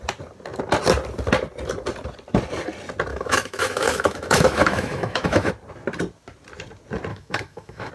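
Cardboard Funko Pop box being opened by hand: the top flap pulled open and the clear plastic insert slid out, giving a run of clicks, scrapes and crinkles of cardboard and plastic that is busiest in the middle and thins out near the end.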